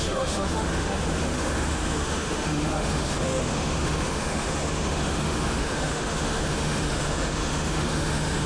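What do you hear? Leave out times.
Semi-truck's diesel engine running, heard from inside the cab as the truck moves slowly: a steady low drone.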